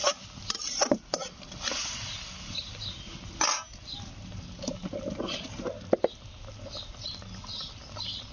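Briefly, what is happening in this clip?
Metal spatula scraping and knocking against a metal kadai while stirring a wet spice masala as it fries down after water has been added.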